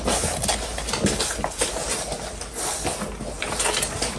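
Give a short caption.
A litter of six-week-old Labrador puppies suckling at their mother's teats: a dense, continuous run of small smacks and clicks from several mouths at once.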